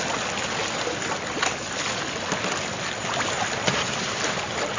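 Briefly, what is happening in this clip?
Slalom kayak paddles splashing and water sloshing around the hulls as the boats pivot on flat water, over a steady rush of water noise, with scattered short splashes.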